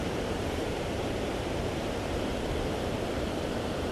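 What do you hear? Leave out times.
Steady rushing of water pouring over a low river spillway dam, a loud even roar of falling water.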